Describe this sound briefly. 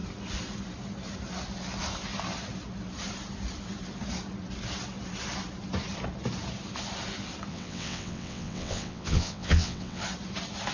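Loose wood-shaving bedding rustling and scraping as a gloved hand sweeps it across a cardboard floor and drops it into a plastic bag, in a run of short scratchy strokes.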